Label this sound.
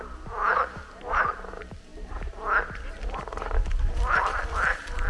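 frog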